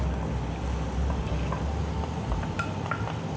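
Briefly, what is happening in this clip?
Salted butter sizzling as it melts in a hot enamelled pan over the browned chicken fond, stirred with a wooden spoon, with a few light clicks of the spoon against the pan.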